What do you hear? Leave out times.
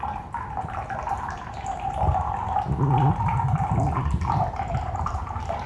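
A thin stream of tap water runs from a bidet faucet into the ceramic bowl with a steady trickling splash. A few soft thumps come in between.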